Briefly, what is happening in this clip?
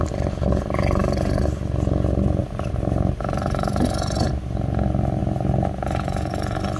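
Lynx point Siamese cat purring loudly and continuously, close to the microphone, with a few sharp thumps.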